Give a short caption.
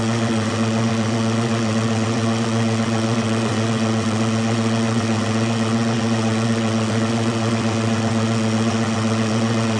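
Redesigned hematocrit centrifuge.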